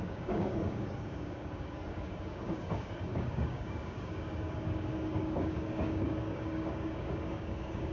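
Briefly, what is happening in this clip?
Tokyu 5050-series train with Hitachi IGBT-VVVF traction control, heard inside the car: the inverter and traction-motor whine rises steadily in pitch as the train accelerates.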